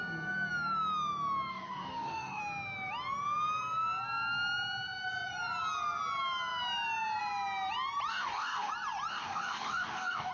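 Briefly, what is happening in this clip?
Several emergency-vehicle sirens on responding fire apparatus wail over one another, rising and falling.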